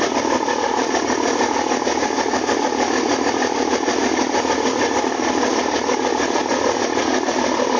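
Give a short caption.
A boat's engine running steadily under way, mixed with the rush of water churning in its wake.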